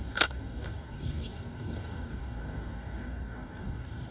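A single sharp click just after the start, then birds chirping a handful of short high notes between one and two seconds in, with a few fainter chirps near the end, over a low steady hum.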